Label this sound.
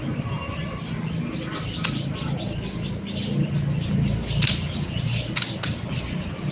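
screwdriver handle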